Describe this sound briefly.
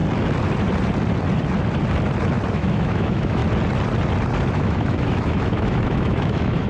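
Loud wind buffeting on the microphone at an open car window at highway speed, over the engine noise of Nissan GT-R R35s running hard.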